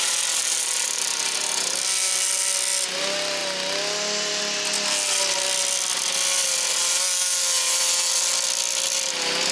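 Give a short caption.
Walk-behind petrol lawn edger running steadily, its blade cutting through turf and soil along a concrete path edge, a bright hiss over the engine note. The engine's pitch wavers and dips briefly several times as the blade bites into the grass.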